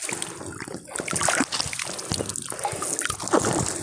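Water trickling and dripping off a wet nylon cast net as it is hauled in and handled by hand, with irregular small splashes and the rustle of the mesh.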